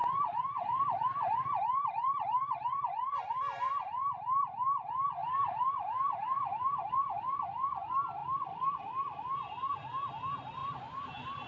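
Ambulance siren sounding a fast yelp, about three rising sweeps a second, repeating evenly and growing a little fainter over the last few seconds.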